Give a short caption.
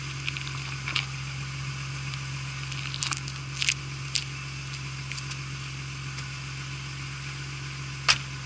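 BMW E36 328i's cammed straight-six with a 3-inch single exhaust and Magnaflow muffler, idling steadily with a few clicks and knocks.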